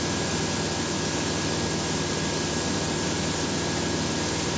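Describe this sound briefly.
Remos GX light-sport aircraft's Rotax 912 four-cylinder engine and propeller heard from inside the cabin at full throttle in a steady climb.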